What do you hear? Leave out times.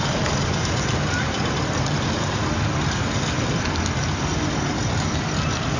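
Small long-tail boat engine running steadily, a low even rumble as it drives the propeller shaft and the boat pulls away.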